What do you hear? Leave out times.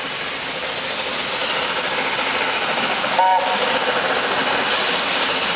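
LNER A4-class three-cylinder 4-6-2 steam locomotive No.4464 "Bittern" approaching and running through at speed with its train.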